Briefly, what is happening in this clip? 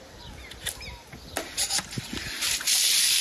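Hoof knife paring the sole of a cow's claw, with scattered small scraping clicks and a few dull knocks, as loose sole is cut away over an infected lesion near the toe.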